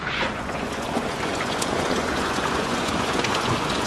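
Steady rain mixed with small hail: an even hiss with a few scattered ticks of hailstones striking.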